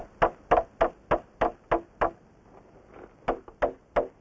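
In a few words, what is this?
knocking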